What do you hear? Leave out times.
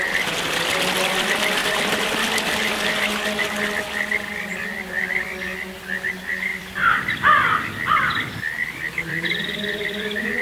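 Frog chorus of rapid, repeated chirps over a steady droning chord.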